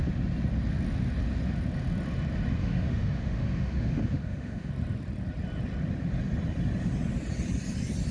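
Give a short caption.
Diesel locomotives of a freight train give a steady low rumble as the train creeps past.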